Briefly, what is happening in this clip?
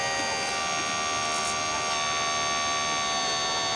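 Electric motor and hydraulic pump of a large-scale RC hydraulic excavator running with a steady whining hum, its pitch shifting a little several times as the arm and bucket work.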